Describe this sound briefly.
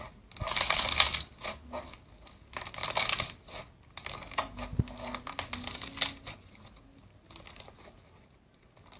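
Iceberg slime squeezed and stretched by hand.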